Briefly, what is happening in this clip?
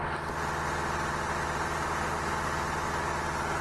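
Trailer-mounted concrete pump and transit mixer running steadily at a constant engine pitch while concrete is fed into the pump's hopper and pumped.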